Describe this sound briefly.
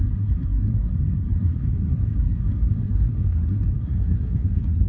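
Cabin sound of a Southwest Boeing 737-800 on its takeoff roll: jet engines at takeoff thrust give a steady whine over a heavy low rumble.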